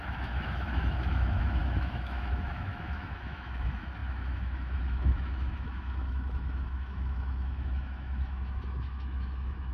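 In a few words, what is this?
tractor engine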